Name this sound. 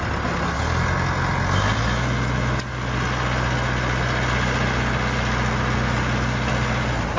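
backhoe engine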